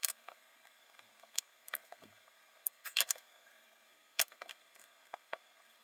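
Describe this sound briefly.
Irregular light clicks and taps as a copper lug terminal is pushed and twisted by hand onto the trimmed end of a thick stranded 2-gauge cable.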